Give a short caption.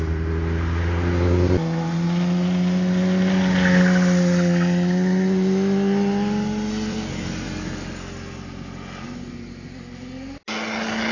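Motorcycle engines heard in three separate passes through a hairpin bend. In each pass the engine note rises and falls with the throttle, with sudden jumps and drops in pitch as the riders shift gears.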